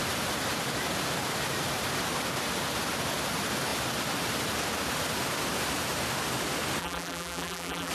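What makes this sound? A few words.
stream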